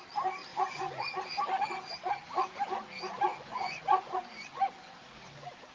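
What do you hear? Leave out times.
A herd of wildebeest and zebras calling as it pours down the riverbank to cross.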